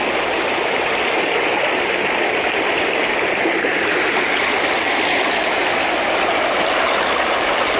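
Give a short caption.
Shallow river rushing steadily over a stony bed.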